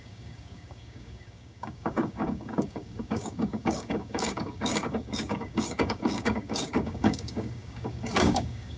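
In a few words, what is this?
ratchet wrench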